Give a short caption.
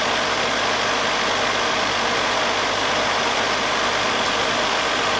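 Kubota ER470 combine harvester running close by as it works.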